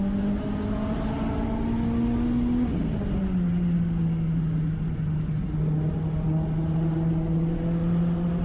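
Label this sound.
car engine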